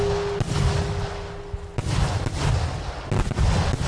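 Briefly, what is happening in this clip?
Fireworks shells fired in rapid series from mortars at close range: about a dozen sharp, loud blasts at irregular spacing over a continuous low rumble.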